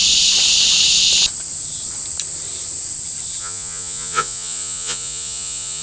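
Steady high-pitched shrilling of an insect chorus; about one and a half seconds in it drops to a thinner, higher drone. Three sharp clicks stand out as a knife works at the cord lashing the hoe head.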